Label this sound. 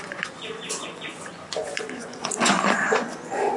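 birds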